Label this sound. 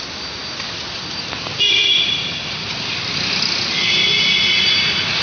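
vehicle horn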